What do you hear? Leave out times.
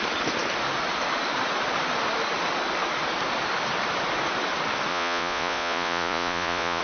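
Steady rush of a shallow, rocky river pouring over small stepped weirs and around stones.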